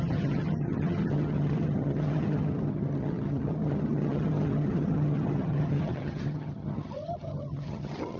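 Wind rushing over the camera microphone while snowboarding downhill, a dense, steady rush of noise. A short wavering tone is heard about six and a half seconds in.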